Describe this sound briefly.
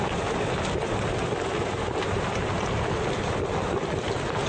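Steady rush of wind on the microphone over the engine and tyre noise of a moving off-road vehicle on a sandy track.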